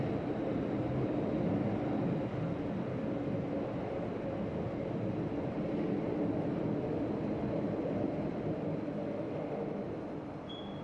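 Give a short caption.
MTR Tsuen Wan Line M-Train electric multiple unit pulling out of the platform.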